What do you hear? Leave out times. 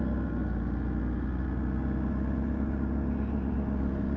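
A vehicle engine runs steadily throughout.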